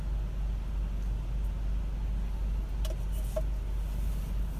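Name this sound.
car engine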